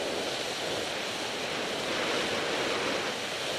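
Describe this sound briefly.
Skis sliding over hard-packed groomed snow.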